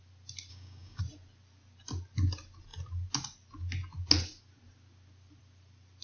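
Typing on a computer keyboard: a quick run of irregular key clicks lasting a few seconds, then a pause and a couple of faint clicks near the end.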